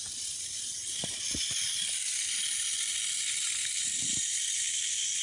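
Toy line-following tank's small electric motor and plastic gears whirring steadily as it drives along a drawn black line, with a few faint clicks about a second in.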